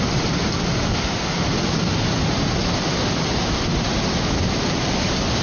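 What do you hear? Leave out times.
Heavy rain pouring down steadily, an even rushing noise without breaks.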